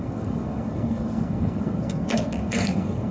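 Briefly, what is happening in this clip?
Steady low outdoor background.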